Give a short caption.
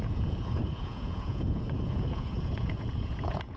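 Wind rushing and buffeting over the microphone as a mountain bike rolls along a dirt singletrack, with tyre rumble and scattered sharp clicks and rattles from the bike over bumps.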